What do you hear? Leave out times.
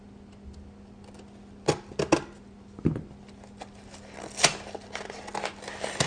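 A cardboard shipping box being opened by hand with a small knife: the blade slicing through packing tape, cardboard flaps tearing and paper rustling, with irregular sharp clicks and taps from the handling.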